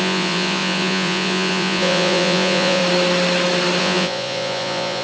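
Desktop CNC milling motor running unloaded at about 10,700 rpm, a steady hum. About four seconds in it changes abruptly to a quieter, lower steady hum.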